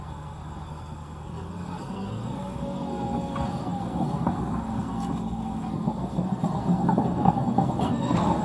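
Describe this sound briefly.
Sumitomo hydraulic excavator's diesel engine running steadily.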